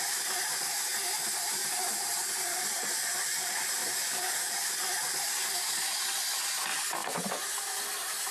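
A steady hiss, with a short cluster of sharp clattering knocks about six and a half seconds in.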